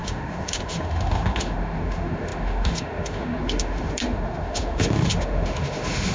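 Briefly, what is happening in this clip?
A square of origami paper being folded and creased by hand on a tabletop.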